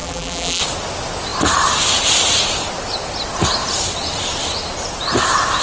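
Shoulder massage: hands rubbing and pressing on the shoulders, with four thumps about two seconds apart and a soft brushing hiss after each.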